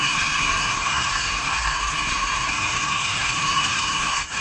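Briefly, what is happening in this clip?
Small petrol-engine hookah dive compressor running steadily, a constant engine drone with a steady whine over it, pumping air down the hose for compressor diving.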